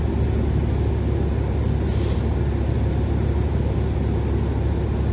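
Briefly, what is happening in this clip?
New Flyer XDE60 diesel-electric hybrid articulated bus under way.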